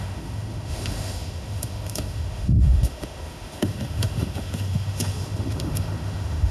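Light, sharp clicks and taps of small tools and parts handled on an iPhone under repair, over a faint low rumble, with one dull thump about two and a half seconds in.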